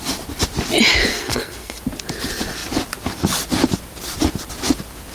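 Fabric canopy of a Fisher-Price infant car seat rustling as it is pulled up by hand, with scattered small clicks and knocks from its frame and one louder swish about half a second in.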